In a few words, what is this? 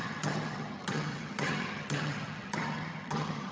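basketball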